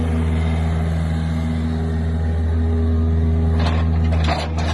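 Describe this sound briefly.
Takeuchi TB53FR mini excavator's diesel engine running steadily while the boom, arm and hydraulic thumb are worked.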